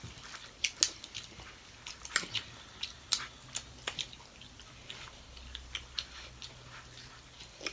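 Close-up eating sounds: chewing and biting, with irregular sharp clicks and smacks scattered throughout.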